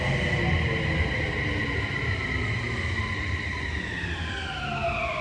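Toei 6300 series subway train pulling into the platform. Its Mitsubishi IGBT-VVVF inverter whines in several tones over the rumble of wheels on rail. About two thirds of the way through the tones start gliding down in pitch as the train slows.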